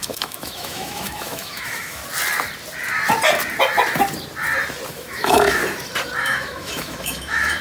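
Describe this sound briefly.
Chickens clucking in a run of short, repeated clucks.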